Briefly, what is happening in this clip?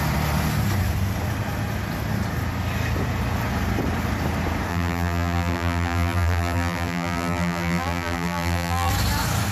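Engine and road noise heard from inside a moving auto-rickshaw: a steady low hum and rumble, with the sound of surrounding city traffic.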